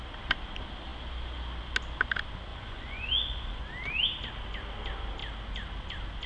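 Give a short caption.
Northern cardinal singing: slurred whistles rising steeply in pitch, three of them.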